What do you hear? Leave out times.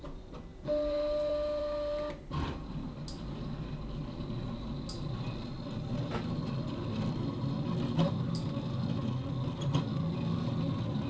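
Delta food printer running: its stepper motors and peristaltic pump whir steadily as the effector traces a shape.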